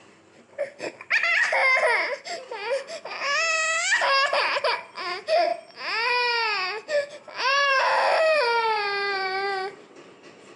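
Toddler crying: a run of loud wails that rise and fall in pitch, starting about a second in and ending with one long wail that slides down.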